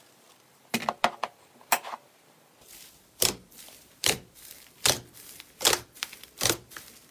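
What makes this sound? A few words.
slime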